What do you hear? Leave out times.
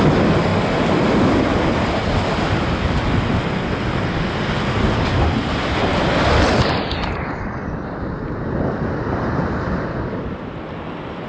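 Loud rush of whitewater rapids close around a kayak running the river.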